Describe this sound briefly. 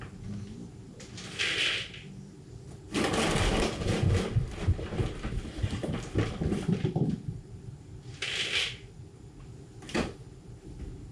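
Raccoons feeding and jostling close up: spells of crunching, scuffling and rustling, three short harsh hisses as they squabble over the food, and a couple of sharp knocks.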